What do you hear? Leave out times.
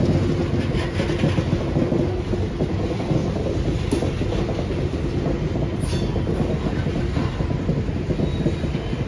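Freight train moving through a rail yard.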